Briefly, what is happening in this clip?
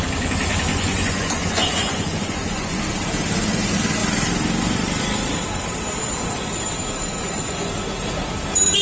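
Steady street traffic noise with car horns, under milk tea bubbling and foaming as it boils over in a red-hot clay cup, with a few light clicks of the metal tongs.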